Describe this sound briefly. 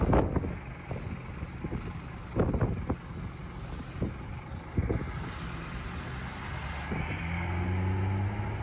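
Bus engine running and pulling away.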